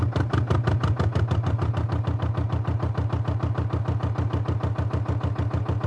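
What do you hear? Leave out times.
Canal narrowboat's diesel engine heard on board, running with a rapid, even beat.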